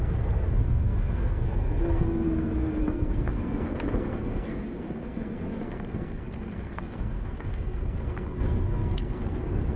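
Steady low rumble of wind buffeting the microphone, with no clear tones.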